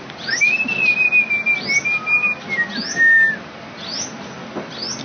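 A person whistles one long held note that drops in pitch at the end, while a small olive-and-yellow songbird perched on her hand gives short high chirps about once a second.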